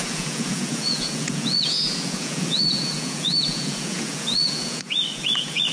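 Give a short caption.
Small birds chirping.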